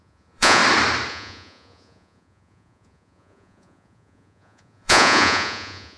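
Taurus 838 revolver firing two single shots about four and a half seconds apart, each a sharp crack followed by a long echoing decay.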